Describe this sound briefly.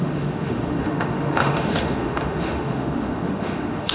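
Fingers handling the plastic body of an Insta360 X3 action camera: soft rubbing and faint taps.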